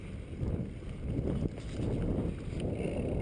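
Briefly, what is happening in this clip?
Mountain bike descending a dirt trail at speed: steady wind rush on the microphone over the rolling noise of knobby tyres and the rattle of the bike, with occasional knocks from bumps.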